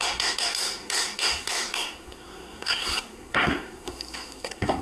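A metal spoon tapping and clacking against the jar and measuring cup while scooping peanut butter: a quick run of sharp taps for about two seconds, then a few scattered knocks.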